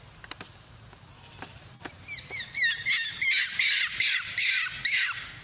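Macaque screaming: a run of short high chirps, then a string of loud, high-pitched squeals about three a second for around three seconds.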